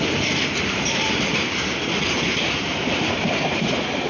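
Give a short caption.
An Indian Railways goods train's wagons roll past close by, their wheels clattering on the rails.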